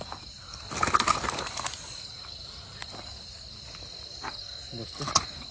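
Insects chirring steadily in one high, even tone. A burst of rustling about a second in and two sharp knocks near the end come from handling a freshly caught snakehead on dry ground.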